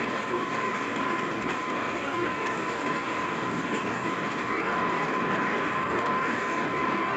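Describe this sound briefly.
Static hiss from a portable AM radio tuned to 780 kHz with no station audio coming through, and a thin steady whistle running under the hiss.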